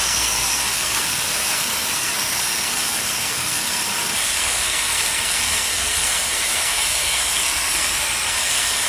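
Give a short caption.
Hornby OO gauge 14xx model tank engine and its coaches running along the layout track.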